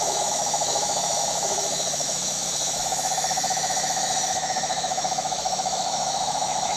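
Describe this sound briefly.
Rainforest ambience: a dense, steady chorus of calling insects.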